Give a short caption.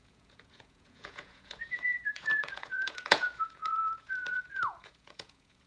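Packaging being opened by hand, plastic crinkling and tearing with two sharp clicks.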